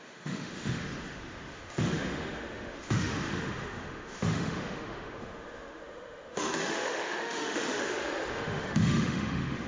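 Squash ball knocking off rackets and the court walls, each hit a sharp smack that rings briefly in the enclosed court, coming about a second apart in the first half. From the middle on there is a continuous clatter with a louder knock near the end.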